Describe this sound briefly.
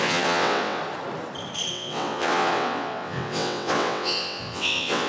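A squash rally.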